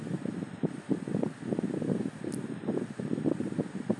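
Indistinct store background noise: an uneven low rumble of activity, with rustling on the handheld phone's microphone as it moves through the aisles.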